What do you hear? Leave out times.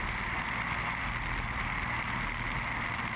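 Racing kart's Briggs & Stratton Animal single-cylinder four-stroke engine running hard at race speed, steady throughout, mixed with the rush of wind over the onboard camera.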